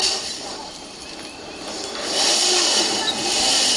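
Trolley pulley of a ropes-course swing whirring along its steel cable. The whir comes in two long stretches with a lull between them.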